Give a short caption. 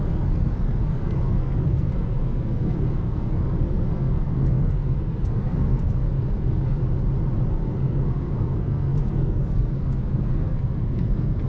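Steady low rumble of road and tyre noise from a Volvo C40 Recharge pure electric car on the move, heard from inside the cabin.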